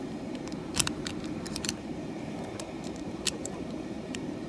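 Small hard plastic clicks and rattles as a LEGO train motor is handled and its wheels are set in: a cluster of clicks about a second in, a few more just before two seconds, and one sharp click about three and a half seconds in.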